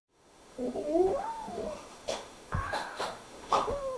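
Wordless cries that slide up and down in pitch, with several sharp knocks between them, fading in from silence.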